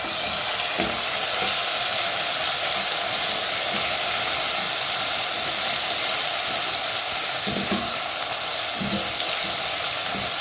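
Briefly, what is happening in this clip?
Onions, chillies and just-added crushed garlic sizzling steadily in hot oil in a stainless steel pot, while a metal spoon stirs them and knocks against the pot now and then.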